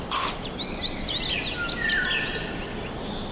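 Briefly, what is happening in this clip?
Several songbirds chirping, trilling and whistling in woodland.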